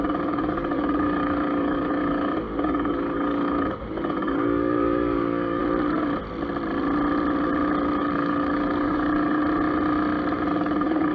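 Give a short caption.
Dirt bike engine running under way, heard close from the rider's own bike.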